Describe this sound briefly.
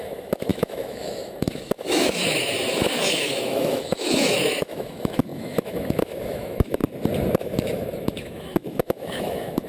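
A fireworks display heard at close range, with many sharp bangs and crackles coming thick and fast as rockets launch and shells burst.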